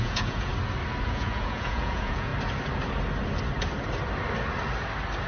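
Steady low rumble of vehicle noise, with a few faint clicks over it.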